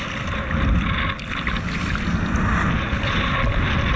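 Water sloshing and splashing against an inflatable dinghy's hull as a diver moves at the surface beside it, with wind rumbling on the microphone.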